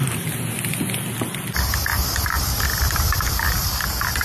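Aerosol spray paint can hissing, starting about one and a half seconds in, with many light ticks and a low rumble underneath.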